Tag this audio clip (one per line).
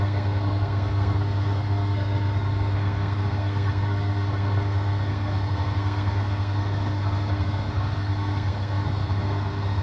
faint
hiss
interference
longwave
noise
radio
shortwave
signal
tube